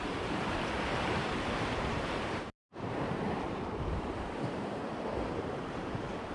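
Sea surf washing and breaking against a rocky shore, a steady rushing noise, with wind buffeting the microphone. The sound cuts out completely for a split second a little under halfway through, then resumes.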